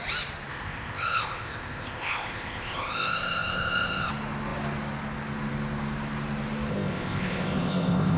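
GepRC SpeedX2 2107.5 brushless motors spinning Dalprop 5-inch props on an FPV racing quad, heard through the onboard camera. A steady propeller drone grows louder toward the end. Short whines and a held whine of about a second come as the throttle changes.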